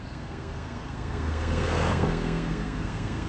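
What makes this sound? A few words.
motor scooter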